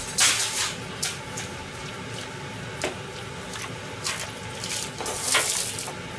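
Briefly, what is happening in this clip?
Steady kitchen background hum, with about half a dozen light knocks and clicks scattered through it.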